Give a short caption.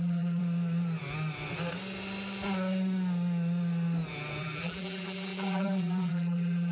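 Flex-shaft rotary tool (micro-grinder) running at high speed with a small drill bit, boring holes one after another in a plastic pipe.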